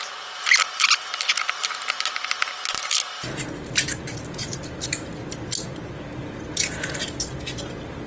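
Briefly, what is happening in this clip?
Screwdriver and scraper blades scraping, clicking and tapping against the plates of a forged carbon-fibre mould as it is pried apart, with many quick sharp clicks.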